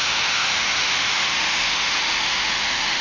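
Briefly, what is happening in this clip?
Steam locomotive 23 042 blowing steam from its cylinder drain cocks.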